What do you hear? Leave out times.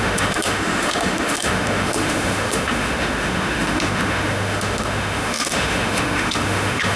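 Scattered light metallic clicks and clinks, irregularly spaced, of small metal parts and tools being handled during work on an industrial sewing machine's thread trimmer, over a faint steady hum.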